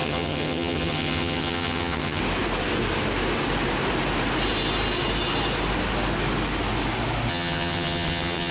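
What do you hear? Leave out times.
Floodwater rushing across a waterlogged street: a steady, loud wash of water noise.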